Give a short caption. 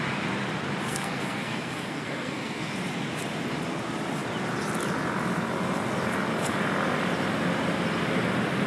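Steady outdoor noise of distant city traffic.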